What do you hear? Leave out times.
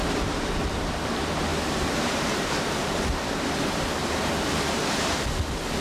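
Hurricane wind and driving rain, with heavy wind buffeting on the microphone.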